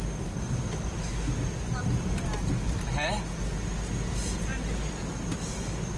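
Steady low rumble of a car's engine and tyres heard from inside the cabin while driving. A brief voice sound cuts in once, about three seconds in.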